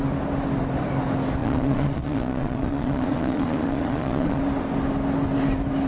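Boat engine running steadily at trolling speed: a constant low hum over a rushing hiss of wind and water.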